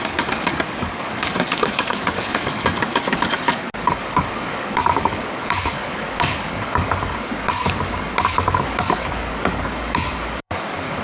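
A large knife chopping into a green bamboo pole. First comes a quick run of light cuts, then about ten sharp chops, roughly one and a half a second, each with a short hollow ring. It goes quieter near the end.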